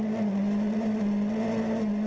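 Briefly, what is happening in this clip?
Peugeot 208 T16 R5 rally car's 1.6-litre turbocharged four-cylinder engine, first heard inside the cabin, its pitch falling and climbing again as the car slows and accelerates.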